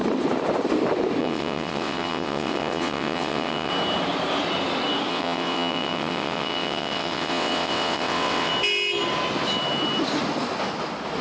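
Fire engine's diesel running as the truck moves off slowly. A high warning beeper sounds in a steady run of short beeps through the middle, and a short sharp toot comes about eight and a half seconds in.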